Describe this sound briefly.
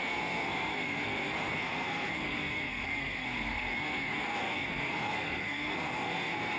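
Sprintcar's V8 engine heard from on board at racing speed.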